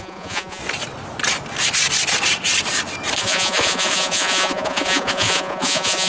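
220-grit sandpaper rubbed by hand in quick back-and-forth strokes along a wooden walking stick, starting about one and a half seconds in, with short pauses. It is smoothing the rough-feeling first coat of polyurethane before the second coat.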